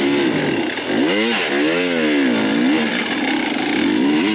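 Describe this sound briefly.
Dirt bike engine revving up and down over and over as the rider works the throttle through the course.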